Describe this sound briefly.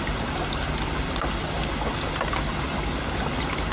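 A man drinking water from a glass.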